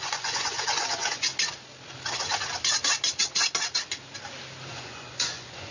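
Metal spatula scraping and clinking against a kadhai as chopped onions are stirred and fry with a sizzle in mustard oil on a high flame. The scrapes come in irregular clusters.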